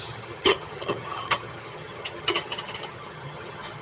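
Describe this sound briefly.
Irregular metal clicks and clinks of a knife blade against a pressure cooker's lid and whistle weight.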